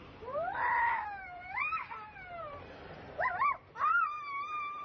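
A young child's high voice in a run of drawn-out squeals and whines, four or five calls that swoop up and then slide down in pitch, two short ones in quick succession a little past the middle and the longest near the end.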